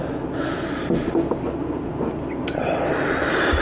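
A man breathing hard through his mouth as a habanero burns his mouth, with a few short mouth sounds just after a second in and a long hissing breath building near the end.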